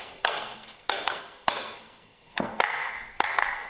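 Hand claps in an uneven rhythm, about nine sharp claps, each with a short echo.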